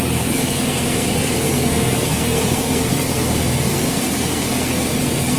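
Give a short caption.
Diesel engines of JCB 3DX backhoe loaders running steadily while digging.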